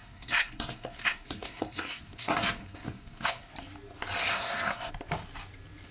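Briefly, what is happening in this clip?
A metal spoon scraping and knocking against a steel bowl while stiff, crumbly milk-and-flour dough is worked, in quick irregular strokes.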